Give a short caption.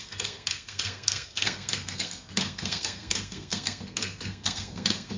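Ratchet buckle of a ShockStrap ratchet tie-down strap being cranked back and forth, giving a rapid run of sharp clicks as the webbing is cinched tight.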